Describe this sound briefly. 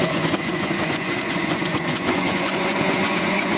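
Electric juicer running as carrots are pushed down its feed chute and shredded.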